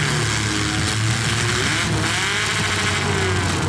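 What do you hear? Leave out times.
Engines of several demolition derby cars running together, revved up and down again and again over a steady low drone.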